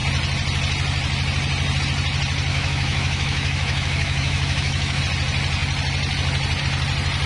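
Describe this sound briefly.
Horizontal band sawmill running steadily as its blade saws lengthwise through a log: a constant machine drone with a low hum under the hiss of the cut.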